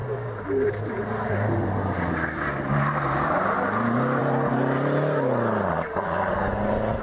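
Renault 5 GT Turbo rally car's engine revving hard through a hairpin. The pitch rises and falls several times as the driver brakes, turns and accelerates, with a sharp drop about five seconds in before it climbs again.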